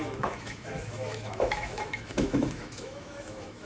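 Trading cards being picked up and handled close to the microphone: a few light clicks and taps as the cards are knocked together and set down, with faint talking in the background.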